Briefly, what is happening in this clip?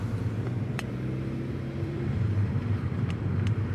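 A car's engine and tyre noise heard from inside the car as it climbs a mountain road with a window open.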